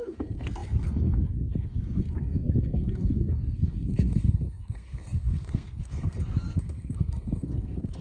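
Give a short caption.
Water churning and sloshing around the hulls of a small homemade catamaran as a hand-worked pole lever drives its underwater fish-tail fin.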